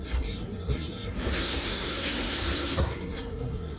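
Kitchen tap running into a sink for under two seconds, starting about one and a half seconds in and shutting off abruptly, with a few light knocks around it.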